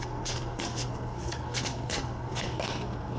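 A deck of tarot cards being shuffled by hand: a run of short, uneven card flicks and slaps, about three a second.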